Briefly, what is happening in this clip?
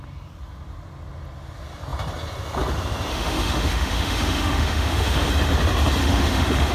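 A train passing by on the rails.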